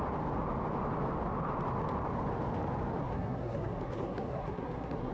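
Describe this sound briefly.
A steady, low rumbling noise with no clear tone.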